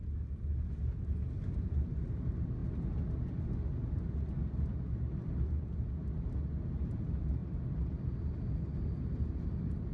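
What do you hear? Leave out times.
Cabin noise of an Airbus A340-600 landing, heard from a seat over the wing. A steady deep rumble of engines and airflow on short final carries scattered light rattles.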